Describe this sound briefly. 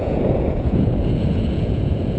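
Wind from the airspeed of a paraglider in flight rushing over the camera microphone as a steady low rumble.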